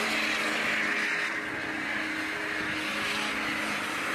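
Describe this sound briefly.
Lifted Chevrolet pickup doing a burnout in circles: the engine is held at high revs while the rear tires spin and squeal on the asphalt, a steady, loud rush.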